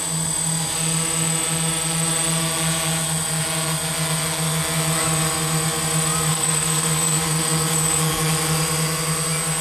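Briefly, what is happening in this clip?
DJI F450 quadcopter's four motors and propellers hovering.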